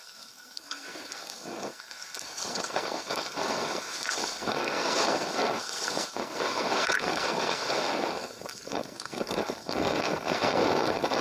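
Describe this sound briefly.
Skis running over snow with wind rushing on a helmet-mounted camera.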